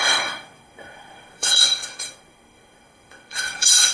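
Loose pieces of steel angle from a crate's shipping frame clinking and ringing as they are handled on a concrete floor: two sharp metallic clinks about two seconds apart, the second the loudest.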